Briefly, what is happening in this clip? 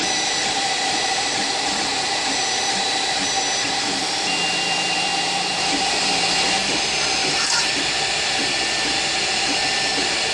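A Creality CR-10 3D printer at work: the fans give a steady hiss, and the stepper motors make several steady whining tones that shift in pitch now and then.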